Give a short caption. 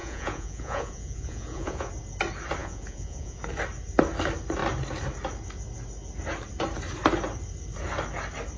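Plastic spoon stirring thick apple purée in an aluminium pan: irregular soft clicks, taps and wet squelches as the spoon moves through the mash and touches the pan.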